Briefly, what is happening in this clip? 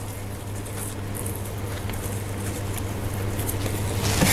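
Gloved hands picking old bark and dead roots off an orchid's root mass over a plastic tray: scratchy rustling and bits pattering into the tray.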